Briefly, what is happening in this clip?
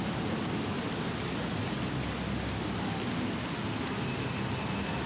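Steady rushing hiss of water, even and unbroken throughout.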